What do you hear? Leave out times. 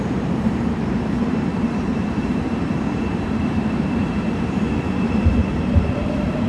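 An AREX Airport Railroad electric train pulling out of an underground platform.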